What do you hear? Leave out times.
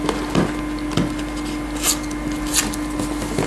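Hands working open a cardboard smartphone box on a wooden table: a few scattered light taps and scrapes of cardboard, over a steady low hum.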